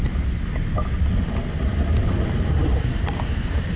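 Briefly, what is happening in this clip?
Wind rumbling on the camera microphone, with scattered light ticks throughout.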